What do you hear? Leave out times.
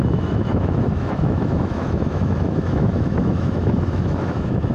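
Bajaj Boxer BM 125 X single-cylinder four-stroke motorcycle engine running under way, mixed with wind rush on the microphone.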